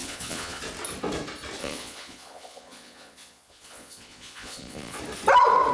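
Dog panting and snuffling, then a loud, high-pitched cry near the end.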